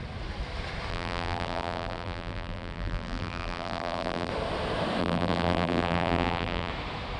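Surf washing onto a beach, with one wave swelling louder about halfway through and then easing off, and wind rumbling on the microphone.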